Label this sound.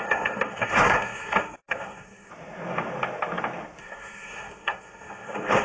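sewer camera cable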